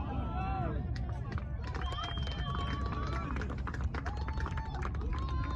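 Players and spectators shouting and calling across an outdoor soccer field during play, including several drawn-out calls, over a constant low rumble.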